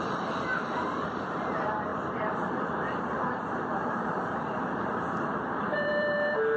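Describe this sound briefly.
A São Paulo Metro electric multiple-unit train running through a tunnel, heard from inside the car as a steady loud rumble of wheels on rail.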